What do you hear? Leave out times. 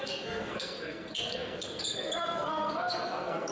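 A basketball bouncing on a hardwood gym floor during live play, in many sharp strikes.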